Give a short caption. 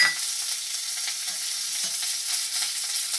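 Cumin and mustard seeds with curry leaves sizzling and crackling in hot ghee in a steel kadhai: a tadka tempering, the seeds left to splutter.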